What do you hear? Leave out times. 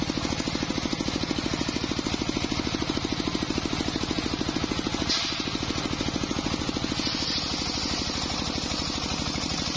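Homemade circular sawmill running: the engine drives a large circular blade ripping a log lengthwise. The steady engine noise runs throughout, with a high cutting noise that rises and falls as the wood feeds through, and the sound shifts abruptly several times.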